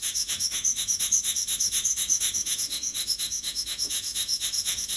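Steel blade of a dental universal curette rubbed rapidly back and forth on a water-lubricated India stone: a steady gritty scraping of about six strokes a second, stopping abruptly at the end. It is the sound of a very dull blade being ground sharp.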